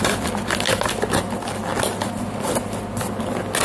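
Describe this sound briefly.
Irregular small clicks and crinkling as a doll dress is worked free of its plastic hanger and packaging.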